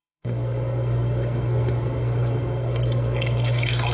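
A moment of silence, then a steady low hum; from about three seconds in, hot coffee starts trickling from a stainless 12-volt kettle into a ceramic mug.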